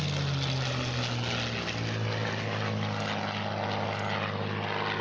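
Propeller aircraft engines droning loudly. The pitch slides down over the first couple of seconds as the aircraft flies past, then holds steady.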